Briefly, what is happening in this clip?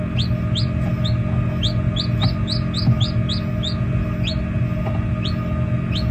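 Newly hatched chicks peeping.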